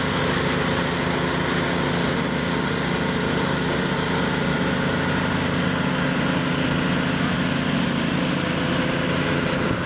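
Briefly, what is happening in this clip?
An engine running steadily at one constant speed, a continuous drone from the salvage equipment working the lift.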